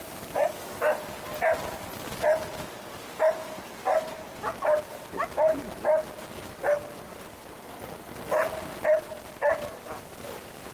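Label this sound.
dog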